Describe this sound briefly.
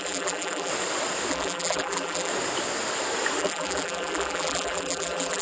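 Shallow creek running over a rippling riffle: a steady rush of flowing water.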